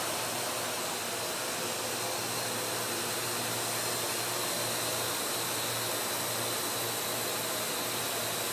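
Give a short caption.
Parrot AR.Drone quadcopter's four rotors whirring steadily as it flies low indoors, a constant high whine over a low hum.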